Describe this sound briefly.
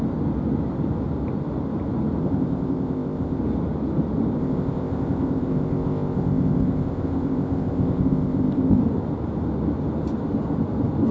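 Steady rumble of a moving diesel passenger train heard from inside the carriage: wheels and running gear on the track, with a few faint clicks.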